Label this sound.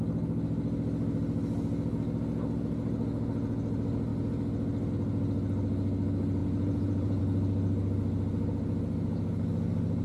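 boat engine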